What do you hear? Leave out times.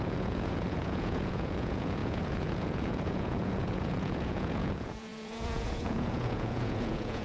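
3DR Solo quadcopter's motors and propellers whining and buzzing steadily, picked up by the GoPro riding on the drone. The pitch rises, dips and wavers as the motor speeds change, with a few brief drops in level.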